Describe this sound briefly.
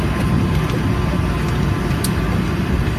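Airbus A380 cabin noise while taxiing: a steady low rumble of the engines and the rolling airframe, heard from inside the cabin over the wing.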